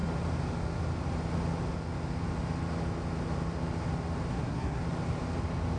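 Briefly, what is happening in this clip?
Ikarus C42 ultralight aircraft's engine and propeller running steadily in cruising flight, heard from inside the cockpit as a constant drone.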